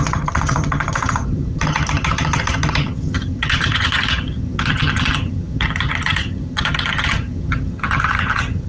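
Typing on a Bear65 Alice-layout mechanical keyboard fitted with lubed-and-filmed Marshmallow switches, a polycarbonate plate and GMK keycaps: rapid keystrokes in about seven short runs with brief pauses between.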